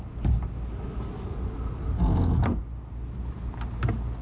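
Footsteps and knocks of a person moving across a sailing yacht's teak deck and stepping down onto the swim platform: a sharp knock about half a second in and a heavier thud a little past two seconds, over a steady low rumble.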